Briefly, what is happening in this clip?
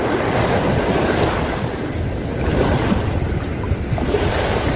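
Small sea waves washing over a rocky shoreline.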